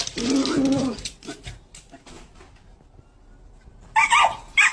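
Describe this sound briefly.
Dogs barking in short bursts across a few quick scenes.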